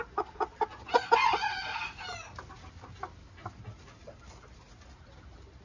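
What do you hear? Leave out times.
Ko Shamo bantam chickens clucking.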